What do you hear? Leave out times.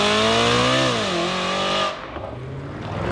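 A Lamborghini Huracán's V10 on an Akrapovič exhaust idles.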